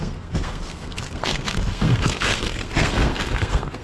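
Hand truck loaded with a large cardboard box being wheeled over grass and pavement: an irregular, continuous clatter of wheels, metal frame and cardboard knocking and scraping.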